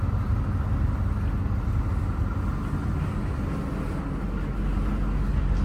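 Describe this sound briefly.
MAN TGL 8.220 truck's four-cylinder diesel engine idling with a steady low rumble.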